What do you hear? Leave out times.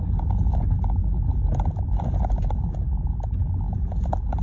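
A car driving on a gravel dirt road, heard from inside the cabin: a steady low rumble of tyres and engine, with frequent small clicks and rattles throughout.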